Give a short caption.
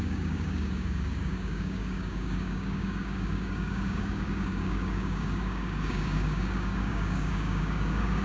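Heavy diesel engine of a loaded tri-axle dump truck pulling away and driving on a dirt haul road, its note rising and falling as it gathers speed.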